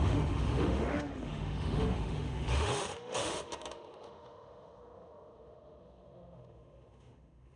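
Performance cars' engines rumbling and revving as they drive past slowly, with the pitch rising and falling, then a few sharp loud cracks about three seconds in. After that the sound drops to a quieter low engine hum.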